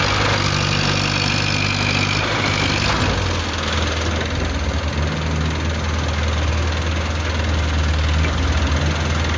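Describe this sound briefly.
Diesel engine of an ACE pick-and-carry hydra crane running with a steady low hum and some knock.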